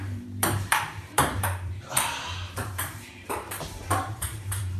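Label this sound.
ping-pong ball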